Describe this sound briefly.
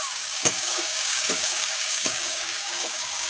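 Chicken curry frying in oil in a metal kadai, sizzling steadily.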